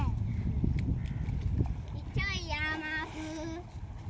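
A person calls out with one long drawn-out shout, starting about two and a half seconds in and lasting over a second, over a low rumbling noise that fills the first half.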